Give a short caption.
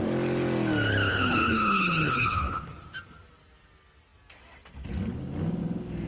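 A car engine revving hard, its pitch sweeping up and down again and again.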